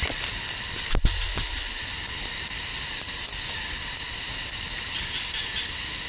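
Machete work: one loud sharp strike about a second in, then light, irregular scraping clicks as the machete blade shaves a thin stick. A steady high hiss underlies it all.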